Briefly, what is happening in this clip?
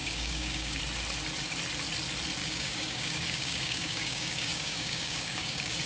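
Pieces of stingray sizzling steadily as they fry in hot oil in a pan.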